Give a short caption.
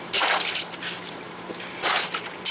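Garden hose stream pouring into a shallow plastic kiddie pool, with a small dog splashing in the water: a running, gushing flow broken by many short sharp splashes, louder in a few longer stretches. A faint steady low hum runs underneath.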